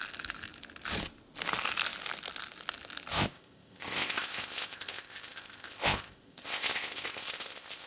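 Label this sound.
slime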